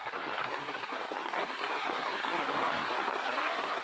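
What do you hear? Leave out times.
Heavy rain falling steadily, a dense even patter of drops on wet pavement and standing water.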